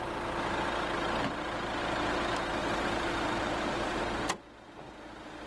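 Renault Master's twin-turbo diesel engine idling steadily with the hood open. About four seconds in, the hood is slammed shut with a sharp bang, and the idle goes on much quieter and muffled.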